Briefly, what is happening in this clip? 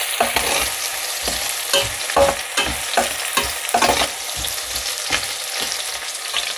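Chopped onion sizzling in hot fat in a stainless steel frying pan, stirred with a metal slotted spatula that clicks and scrapes against the pan many times.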